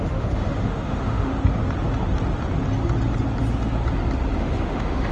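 Siemens Combino low-floor tram approaching slowly on the track: a steady low rumble with a faint steady hum.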